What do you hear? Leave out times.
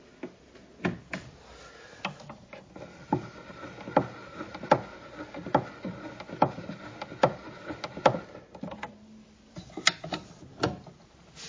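Hand crank of a wind-up gramophone being turned to wind its spring motor.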